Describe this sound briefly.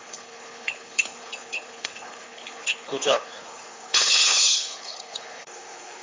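Light metallic clicks and clinks of loose steel balls from a dismantled ball bearing being handled.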